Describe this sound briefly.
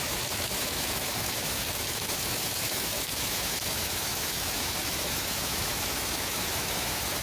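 Rain falling hard on pavement and a wet street, a steady dense hiss.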